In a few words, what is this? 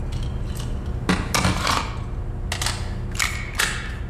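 pistol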